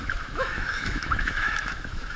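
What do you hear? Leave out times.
Lake water lapping and sloshing against a camera held at the water surface.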